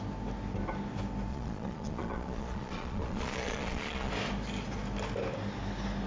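Fingers pressing crumbly shortbread dough down into a metal baking tin: soft rubbing and crumbling, with a few light knocks of the tin on the wooden table.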